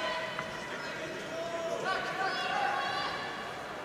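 Voices in a sports hall calling out in long, high-pitched shouts over a steady hall murmur. One call comes near the start, and a higher one rises and holds from about two seconds in.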